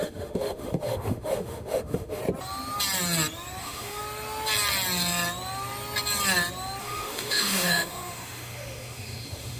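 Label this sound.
electric planer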